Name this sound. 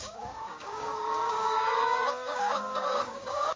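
chicken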